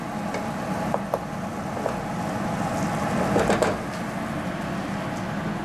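Wooden spoon stirring browning ground beef and sausage in a metal pot: a few scrapes and knocks against the pot, over a steady low hum.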